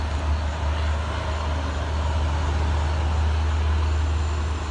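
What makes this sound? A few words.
truck engine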